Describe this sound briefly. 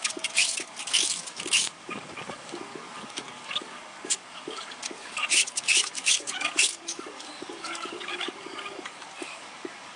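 A bamboo pole being handled and worked by hand: scattered clicks and knocks.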